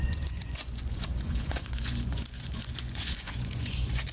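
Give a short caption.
Bubble wrap crinkling and crackling as it is handled and picked at, a dense run of fine plastic crackles.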